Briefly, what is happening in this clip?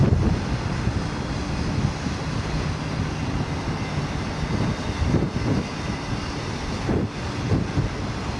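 Double-stack intermodal freight cars rolling past: a steady rumble and rattle of steel wheels on rail.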